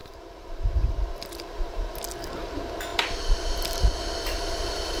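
100-joule iWeld laser welder firing a few irregular pulses, each a sharp snap, over a steady machine hum. The pulses are burning off some of the hand cream that covers the diamond.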